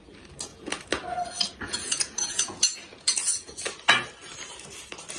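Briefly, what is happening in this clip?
Metal spoon scraping and clinking in a small metal bowl as food is tipped out onto a plate, with many short irregular clicks, along with close-miked chewing of beaten rice.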